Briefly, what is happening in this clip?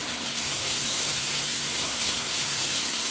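Tomato and spice masala sizzling in mustard oil in an aluminium kadai, a steady frying hiss as the masala is fried down. Short louder bursts come now and then from stirring.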